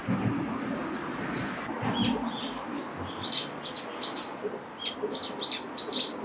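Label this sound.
bird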